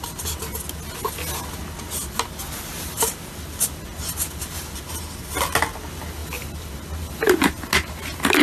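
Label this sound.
liquid in bottle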